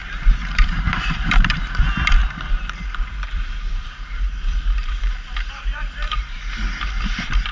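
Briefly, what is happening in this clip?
Hockey skates scraping and gliding on outdoor ice, with wind rumbling on the microphone and several sharp clacks of sticks and puck.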